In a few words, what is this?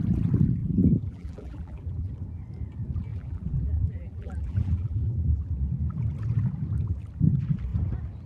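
wind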